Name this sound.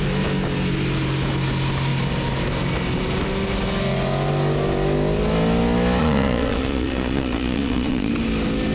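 motorcycle engine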